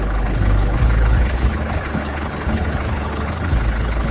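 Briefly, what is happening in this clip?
A vehicle engine idling steadily, with a low rumble that rises and falls unevenly underneath.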